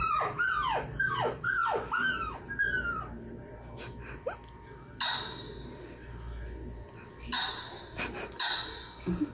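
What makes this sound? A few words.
dog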